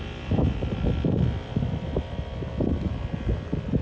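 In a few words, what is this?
wind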